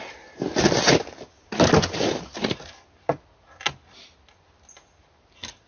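Rough-sawn ash boards being shifted on wooden sawhorses: two scraping, rubbing stretches in the first three seconds, the louder one about two seconds in, then a few sharp wooden knocks.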